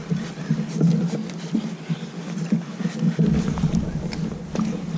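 Fishing reel whirring in uneven spurts as a hooked fish is reeled in on a bent rod, with scattered light ticks.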